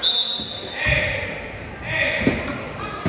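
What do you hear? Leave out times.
Basketball game in a gym: a basketball bouncing on the hardwood court, sneakers squeaking now and then, and voices of players and spectators echoing in the hall.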